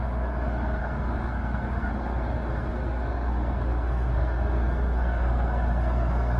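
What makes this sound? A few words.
tractor engine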